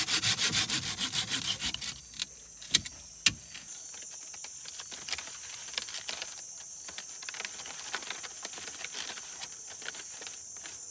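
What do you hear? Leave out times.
Hand saw cutting through wood in several long bouts of quick back-and-forth strokes, with short pauses between them.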